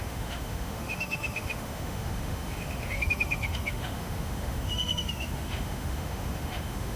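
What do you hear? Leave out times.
Birds calling again and again in short bursts of rapid chattering notes, several calls overlapping at times, over a steady low rumble.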